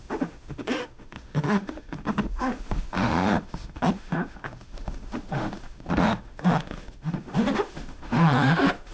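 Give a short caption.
A PVC D-ring patch being rubbed and pressed down by hand onto an inflatable paddle board to bond it with rubber cement. Quick repeated rubbing strokes.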